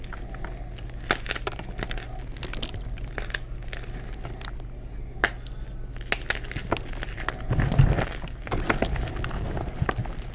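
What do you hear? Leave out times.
Blocks of gym chalk being crushed and crumbled by hand: irregular sharp cracks and crunches with soft crumbling between them. A steady low hum runs underneath.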